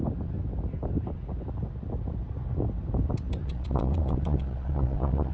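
Wind buffeting the microphone over the low, steady rumble of a boat's diesel engine, with a quick run of about ten faint high ticks near the middle.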